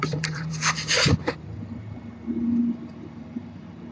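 Handling noise on a laptop's built-in webcam microphone as the laptop is picked up and turned: a quick run of scratches and clicks with a thump just over a second in.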